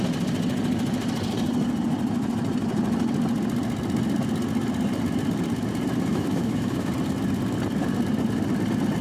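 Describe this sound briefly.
8 hp Briggs & Stratton single-cylinder engine on a homemade rail kart, running steadily and loudly under load as the kart rolls along the rails.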